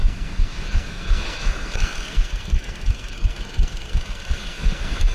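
Mountain bike being ridden over wet beach sand, heard from a camera on the rider: a steady tyre hiss with irregular low thumps from wind buffeting and jolts on the microphone.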